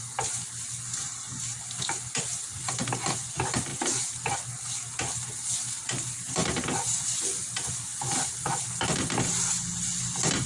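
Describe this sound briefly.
Chopped ginger, garlic and onion sizzling in hot oil in a nonstick frying pan while a wooden spatula stirs them, with frequent short knocks and scrapes of the spatula against the pan.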